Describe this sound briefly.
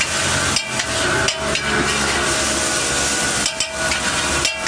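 Chopped onions and tomatoes sizzling in oil on a large flat griddle (tawa). A metal spatula scrapes and clacks against the griddle in repeated clusters as the mix is stirred and chopped.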